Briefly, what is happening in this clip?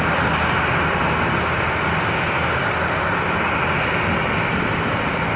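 Cessna Citation XLS+ business jet on final approach and landing, its twin Pratt & Whitney Canada PW545C turbofans giving a steady jet rush and hiss.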